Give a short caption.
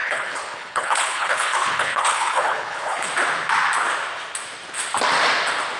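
Celluloid-type table tennis balls clicking on tables and bats: strokes and bounces from a rally and from play at neighbouring tables, with voices behind.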